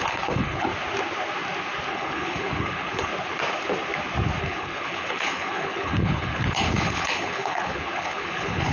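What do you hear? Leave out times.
Hands opening a small cardboard-and-plastic earphone box: scattered sharp clicks, crinkles and rustles of the packaging.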